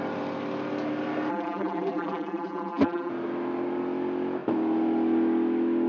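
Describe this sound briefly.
V8 touring race cars, among them a Lexus IS-F and a Mercedes C63 AMG, accelerating away hard, their engine note climbing steadily.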